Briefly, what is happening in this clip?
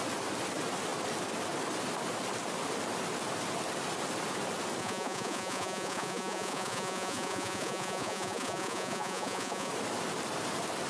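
Heavy rain pouring in a steady, dense hiss, with floodwater rushing down a street.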